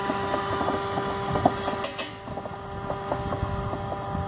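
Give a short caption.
Ambrogio L300 Elite robotic lawn mower running: a steady electric motor whine with a fixed pitch, swelling and fading as the mower moves, with scattered short crackles and clicks.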